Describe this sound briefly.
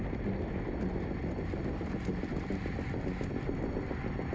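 Steady wind rush buffeting the microphone of a camera on a racing bicycle.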